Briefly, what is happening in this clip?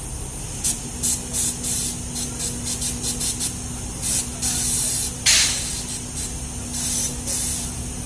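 Paint spray gun hissing in short bursts as its trigger is pulled on and off.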